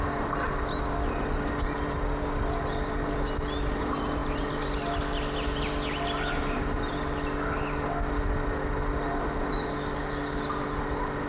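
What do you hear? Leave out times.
Outdoor bird ambience.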